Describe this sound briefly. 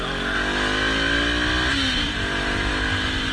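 Honda CB500F's parallel-twin accelerating hard.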